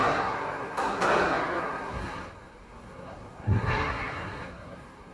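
Squash ball hits echoing around the court: a few sharp strikes a second or more apart, each ringing on and fading, with the heaviest thud about three and a half seconds in.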